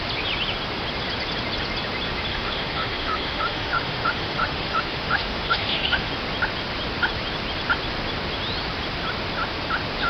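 A turkey calling in a faint run of short, repeated notes, about three a second, that slow toward the end and pick up again briefly near the end.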